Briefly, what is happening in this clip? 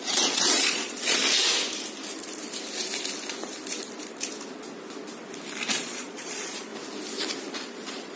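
Plastic wrapping on a rolled mattress crinkling and tearing as it is slit open with a box cutter and pulled by hand.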